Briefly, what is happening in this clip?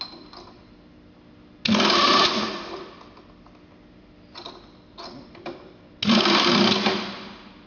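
Pneumatic A&T power drawbar on a Clausing Kondia vertical mill cycling in and out.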